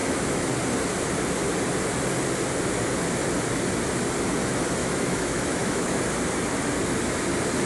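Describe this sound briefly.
Gravity-feed compressed-air paint spray gun hissing steadily while spraying paint, over a steady low drone.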